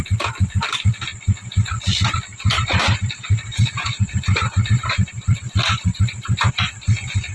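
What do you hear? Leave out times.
Single-cylinder four-stroke engine of a Honda XRM 125 motorcycle idling with a steady, rapid putter, with scattered light clicks from hands working on its wiring.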